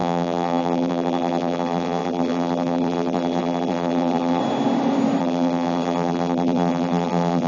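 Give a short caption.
A steady machine drone.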